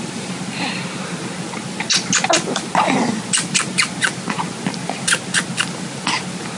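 A baby mouthing and sucking on a plush toy: a run of short, irregular lip smacks and clicks starting about two seconds in and lasting about four seconds.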